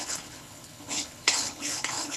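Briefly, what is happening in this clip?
Metal spoon stirring and scraping a thick onion-tomato masala in a black kadai while the spices fry and sizzle, with frequent clinks of spoon on pan.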